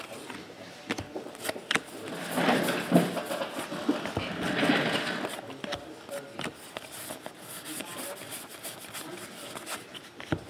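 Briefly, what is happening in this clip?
Stack of baseball trading cards being sorted through by hand: card stock sliding and rubbing, with many small ticks as cards are flicked and laid down on a table.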